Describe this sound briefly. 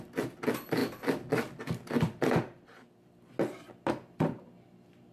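Kitchen knife slicing through a red onion onto a wooden cutting board.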